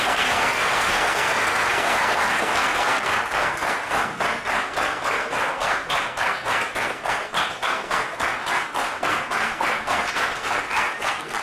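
Audience applause: a dense burst of clapping that, after about three seconds, settles into rhythmic, unison clapping at about four claps a second.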